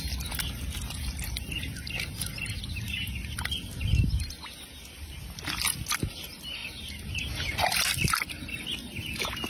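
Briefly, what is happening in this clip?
A hand digging and squelching in wet mud and shallow muddy water while groping for an eel in its hole, with irregular wet slaps and splashes and a few louder knocks.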